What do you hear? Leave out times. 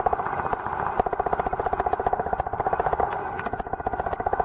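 Boat engine and propeller heard underwater.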